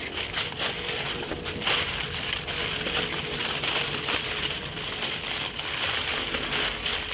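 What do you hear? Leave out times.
Aluminium foil crinkling and crumpling in many quick, irregular rustles as it is folded and pressed tight around a fish into a sealed parcel.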